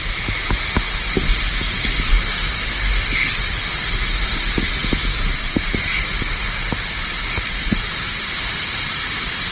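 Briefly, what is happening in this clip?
Steady rushing of a waterfall close by, with a low rumble under it and scattered short clicks and knocks from the climber's carabiners and gloved hands on the via ferrata's steel cable.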